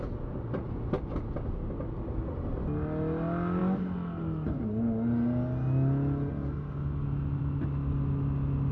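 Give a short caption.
2016 Subaru WRX's turbocharged FA20 flat-four heard from inside the cabin, revs rising and falling several times and holding steady between. Scattered sharp pops come from the exhaust under a pop tune: extra fuel is sent through as the throttle is barely pressed while revs drop, and it explodes in the exhaust.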